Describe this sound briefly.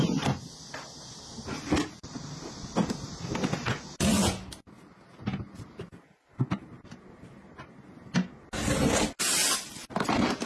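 Plastic household gadgets being handled: a string of clicks, taps and clunks.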